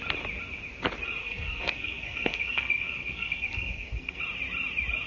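A steady chorus of high chirping from wildlife in the trees, with scattered crunching steps on gravel.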